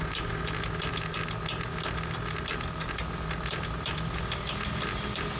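SL1500ACL sliding gate opener's motor humming steadily as it drives the gate at a very slow crawl, with sharp clicks from the chain drive about twice a second. The owner takes the slow speed for a hot motor.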